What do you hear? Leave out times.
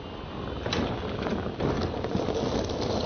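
Golf cart driving out and passing close by over a gravel drive, its tyres crunching on the gravel, getting louder as it nears.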